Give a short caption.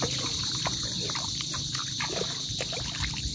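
Soft wet tidal mud clicking and squelching in many small irregular ticks, under a steady high buzz of insects.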